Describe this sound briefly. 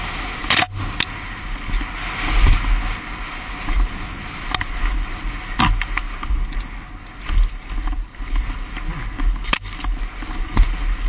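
Helmet-camera ride audio on an NS Bikes Snabb downhill mountain bike: a steady rushing noise of wind and tyres rolling over wet rock and dirt, surging with the terrain, broken by a few sharp knocks as the bike hits rocks and edges.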